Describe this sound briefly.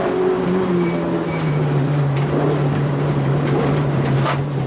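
Peugeot 205 rally car's engine heard from inside the cabin, pulled hard up through the revs and dropping back again and again with gear changes and lifts for corners.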